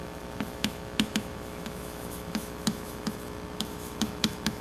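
Chalk writing on a blackboard: a run of short, irregular taps and clicks as symbols are written, about three a second, over a faint steady hum.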